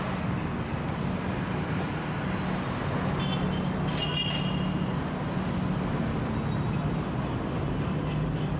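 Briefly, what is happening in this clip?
Busy road traffic: vehicle engines running over a constant low hum.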